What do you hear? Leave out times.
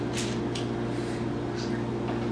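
A steady low hum throughout.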